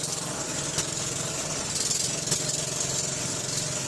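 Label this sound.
boat engine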